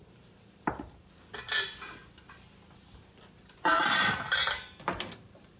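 Kitchenware clattering: a knock and a light rattle early on, then a glass-topped lid clanking down onto a stainless steel steamer pot about three and a half seconds in, the loudest sound, ringing briefly, followed by a couple of lighter metal clicks.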